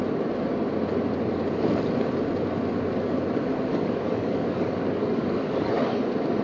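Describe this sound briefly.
A car driving at steady speed, heard from inside the cabin: a steady hum of tyres on the road and engine.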